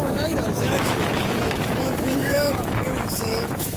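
Wind blowing across a phone's microphone, a loud steady rushing noise, with indistinct voices faintly underneath.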